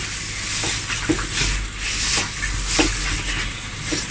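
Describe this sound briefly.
Tap water running in a steady hiss onto cooked macaroni in a plastic colander in a stainless steel sink, with faint light clicks as the pasta is turned by hand.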